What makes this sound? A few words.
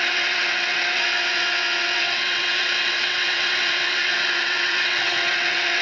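CNC mill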